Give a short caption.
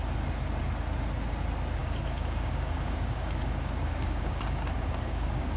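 Steady low rumble of road and engine noise heard inside a moving car's cabin.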